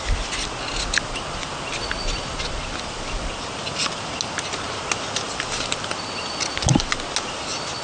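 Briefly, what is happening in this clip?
Knife whittling a wooden fork: faint, irregular crisp clicks as the blade cuts and pares the wood.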